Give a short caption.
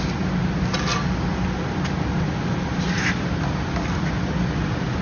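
Steady low hum of the workshop's background machinery.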